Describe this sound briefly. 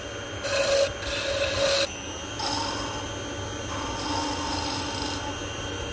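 Ebony spinning on a wood lathe being cut with a hand-held gouge: hissing, scraping cuts in repeated short passes over a faint steady machine hum.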